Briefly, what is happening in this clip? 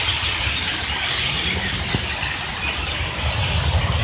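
Huge flock of blackbirds chattering all at once: a dense, unbroken din of countless small high chirps and squeaks.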